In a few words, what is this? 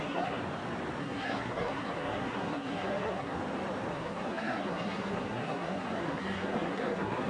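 birds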